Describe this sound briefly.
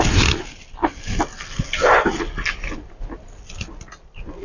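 Close-miked eating sounds: a person chewing, with irregular wet mouth clicks and crunches.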